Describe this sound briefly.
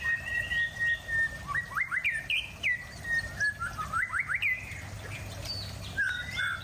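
White-rumped shama (murai batu) singing loudly.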